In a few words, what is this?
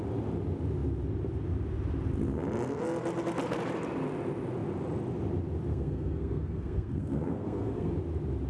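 car engine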